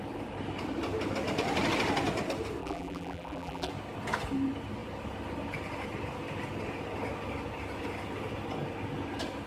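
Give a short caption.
Brother multi-needle embroidery machine stitching a logo, a steady rapid mechanical chatter with scattered clicks.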